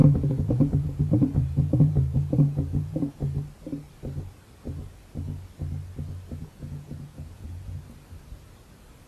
Sound effects > Objects / House appliances
Plastic bottle wobble
Stereo recording of plastic bottle rolling back and forth naturally
Push, wobble, Plastic, bootle